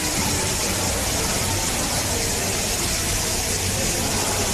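Steady background hiss with a low hum, and faint distant voices now and then.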